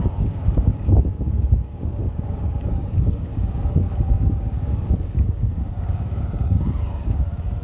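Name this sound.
wind noise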